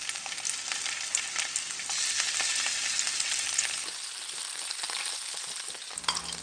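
Marinated oil sardines (mathi) frying in hot oil in a nonstick pan: a hissing sizzle with crackles that starts abruptly as the fish goes in and gets louder about two seconds in as more fish are added.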